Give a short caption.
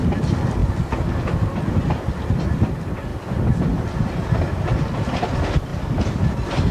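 Electric interurban railcar running along the line.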